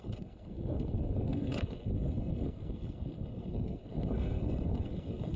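Wind buffeting the microphone: a low, uneven rumble that rises and falls. There is one sharp click about one and a half seconds in.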